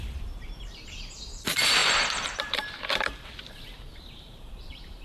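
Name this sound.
rifle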